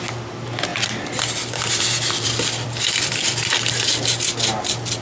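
A plastic seasoning packet of Onga crinkling and being torn open, with scattered light clicks, in two spells of rustling, over a steady low hum.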